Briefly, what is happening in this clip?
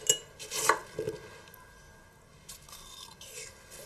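Metal fork clinking against a dish as pieces of fruit are speared.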